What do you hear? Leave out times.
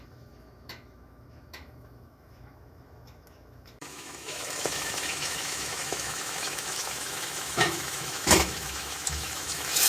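Mutton frying in its fat in a karahi, the gravy cooked down, sizzling while being stirred.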